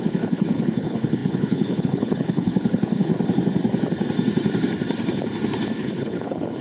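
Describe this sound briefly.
CH-47 Chinook tandem-rotor helicopter hovering low over water: the loud, steady, rapid chop of its two rotors, with a steady high whine above it.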